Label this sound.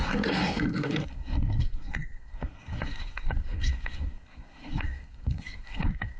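boat paddling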